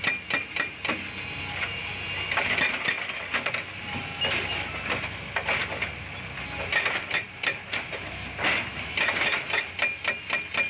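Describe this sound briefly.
Hydraulic breaker on an excavator boom hammering rock.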